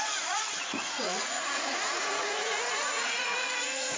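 Several radio-controlled racing buggies running on a track, their small engines revving up and down in overlapping whines that rise and fall continuously.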